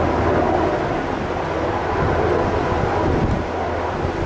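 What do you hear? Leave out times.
Helicopter in flight, a steady drone of rotor and engines, with wind buffeting the microphone now and then.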